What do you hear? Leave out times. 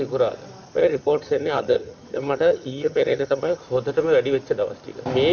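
Crickets chirping in a steady high-pitched drone under a man talking.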